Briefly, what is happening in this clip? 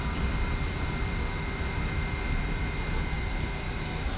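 R68/R68A subway train finishing its stop at the platform.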